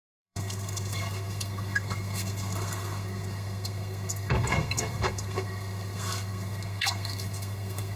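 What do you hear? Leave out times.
Water drops falling into aquarium water: a handful of separate sharp drips and small splashes.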